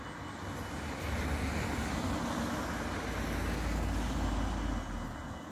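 Cars driving past on a brick-paved road: a van and then a hatchback, engine rumble and tyre noise on the bricks rising to a peak about three and a half to four and a half seconds in and then easing off.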